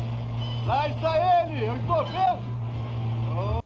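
A motorboat engine runs with a steady low drone while a voice calls out over it, rising and falling, about a second in. Near the end the sound cuts off abruptly as the VHS tape stops, leaving only a faint hum.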